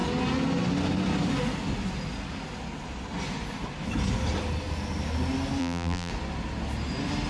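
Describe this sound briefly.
Volvo garbage truck's diesel engine running and revving as it works along the street, the pitch swelling up and down several times. A few sharp clanks come through, about four over the stretch.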